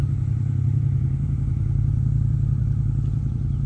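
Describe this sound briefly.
A motor running steadily with a low, even hum.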